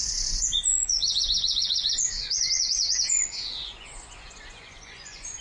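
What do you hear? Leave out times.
Birdsong ambience: several small birds chirping and singing rapid, high trills.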